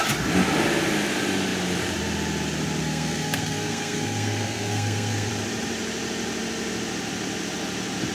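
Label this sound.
car engine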